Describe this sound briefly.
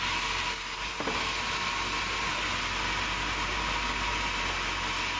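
Large vertical band saw of a sawmill running and cutting lengthwise through a red durian log.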